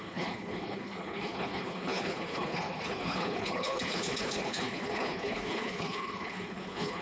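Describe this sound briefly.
Blackpool electric tram running on its track: a steady running noise with irregular clicks and knocks from the wheels over the rails.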